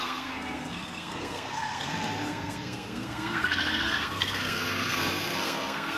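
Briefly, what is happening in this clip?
Drift cars' engines revving hard, the pitch climbing and dropping with throttle and shifts, over tyres squealing as the cars slide. The sound breaks off and changes abruptly several times, like a string of separate passes.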